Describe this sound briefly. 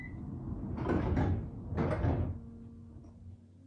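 London Underground 1972 stock train doors closing.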